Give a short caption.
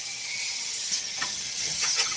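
XY-GU-27 semi-automatic tissue multi-bag packing machine running.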